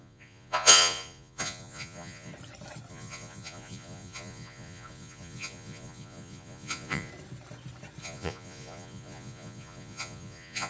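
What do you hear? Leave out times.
Milk thickened with cornflour being stirred in a stainless-steel pot.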